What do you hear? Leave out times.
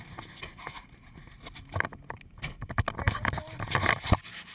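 Action camera being handled and mounted inside a car: irregular knocks, bumps and rubbing on the microphone, over a steady low hum.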